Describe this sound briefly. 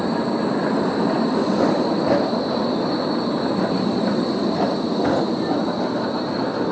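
A Bombardier Flexity Berlin low-floor articulated tram rolling past at close range.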